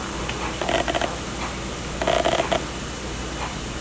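Two faint, brief scratchy rustles of an eyeshadow brush rubbing and tapping on the eyelid, about a second in and again near the middle, over quiet room tone.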